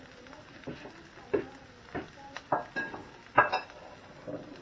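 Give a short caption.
Kitchen clatter of dishes and utensils: about ten irregular sharp clinks and knocks of metal and crockery, some ringing briefly.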